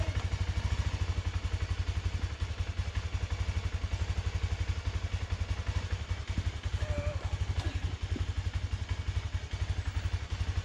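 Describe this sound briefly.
Honda Dominator dual-sport motorcycle's single-cylinder engine running at a steady low idle.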